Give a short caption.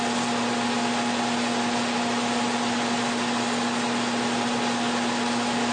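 An electric motor running steadily with a rush of air and a constant hum, as from a power sander, dust extractor or spray turbine.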